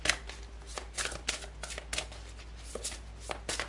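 A deck of large tarot cards shuffled by hand, packets of cards slid and slapped from one hand over the other: a run of short, irregular card strikes about three a second.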